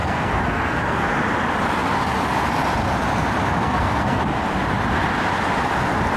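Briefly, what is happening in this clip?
Road traffic on a multi-lane highway, cars and vans passing close by in a steady rush of tyre and engine noise.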